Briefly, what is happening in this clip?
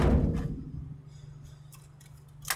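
A fading rush of noise.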